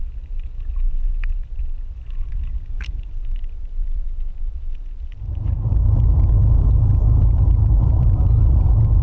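Muffled low rumble from an action camera held underwater while snorkelling, with a few faint clicks. About halfway through it cuts to a boat's engine running steadily, a loud low hum.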